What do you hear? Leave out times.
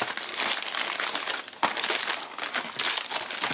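Packaging crinkling and rustling steadily as items are pulled out of a toy box and unwrapped.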